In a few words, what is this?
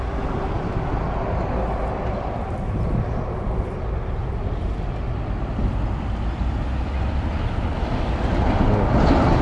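traffic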